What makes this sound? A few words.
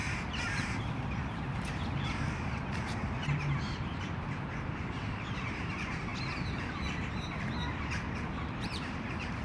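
bird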